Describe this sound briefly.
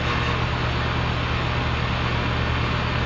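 Compressor running steadily: a continuous low motor hum under a rushing noise.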